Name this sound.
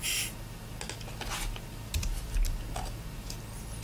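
computer keyboard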